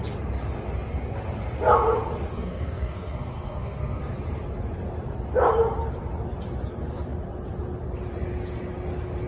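A husky barking, four single barks a few seconds apart, over a steady high buzz of insects.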